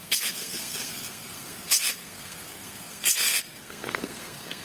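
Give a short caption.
Miniature live steam model starting up: three short bursts of steam hiss from the boiler.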